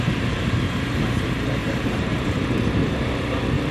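A small motorbike running steadily on the move: a low, even engine hum under a steady rushing noise.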